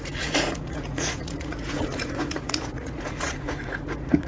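Close-up chewing of a soft sandwich, faint wet clicks and smacks scattered throughout, with light crinkling of its paper wrapper.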